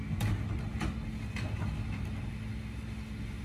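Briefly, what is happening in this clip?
Garbage truck engine running steadily.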